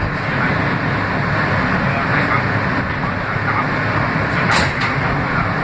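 Interior of a New York City R160B subway car coming to a stop at a station: steady running and braking noise, with a short sharp hiss about three-quarters of the way through as the doors slide open.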